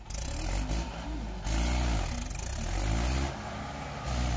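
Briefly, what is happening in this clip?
Mahindra 575 DI tractor's four-cylinder diesel engine revving and labouring under the load of a fully loaded sand trolley, its pitch rising and falling again and again.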